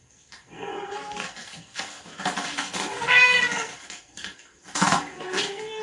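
Cats meowing: a run of short wavering meows begins about half a second in, the loudest around the middle and another near the end, amid light scuffling and knocks as kittens scramble on a sisal scratching post.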